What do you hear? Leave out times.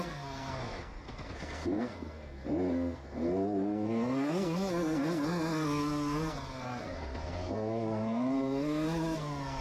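Two-stroke engine of a 2019 Beta RR Racing 125 enduro motorcycle being ridden hard. It revs up sharply and drops back again and again, with short throttle cuts between the bursts.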